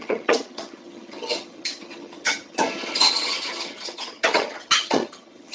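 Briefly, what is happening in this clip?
Spoons and forks clinking and scraping against plates as several people eat, in irregular short clicks with a couple of brief noisier scrapes.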